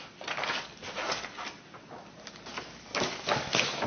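Plastic packaging wrap rustling and crinkling in short, irregular bursts as it is handled, busiest near the end.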